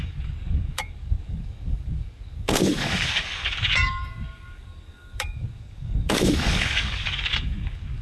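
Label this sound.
rifle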